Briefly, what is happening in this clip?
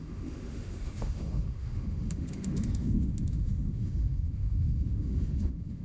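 Mountain bike rolling over a dirt singletrack, heard as a steady low rumble of tyres and wind on the microphone.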